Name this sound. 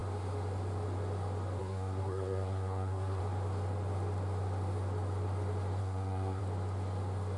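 ship horn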